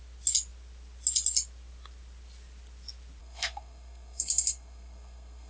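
Computer mouse clicking in small quick groups: a double click, a burst of four, a single click, then another burst of four, over near silence.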